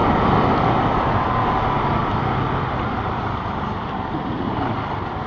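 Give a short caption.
Road and traffic noise from a motorcycle ride: a steady rushing noise with a low engine hum underneath, slowly getting quieter.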